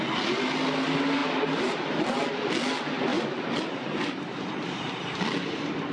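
Monster truck engines revving and running on the arena floor, their pitch rising and falling, with the din of the stadium around them.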